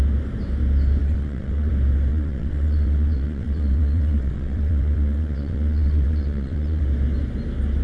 Riemst, Belgium - Boats on the Albertkanaal
On a sunny morning, two boats are passing on the Albertkanaal. In first, Figaro from Oupeye, Belgium, (MMSI 205203890, no IMO) a cargo ship, and after Phoenix from Ridderkerk, Netherlands, (MMSI: 244630907, no IMO) an engine dumper.